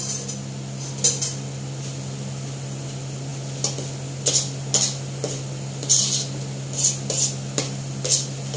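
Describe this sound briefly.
A spatula knocking and scraping against a steel wok while a potato omelette fries, in irregular clusters of sharp clinks. A steady low hum runs underneath.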